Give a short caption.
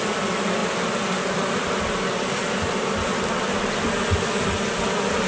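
Swarm of honey bees buzzing in a steady, dense hum while a bee package is being hived. There are a few faint low thumps underneath.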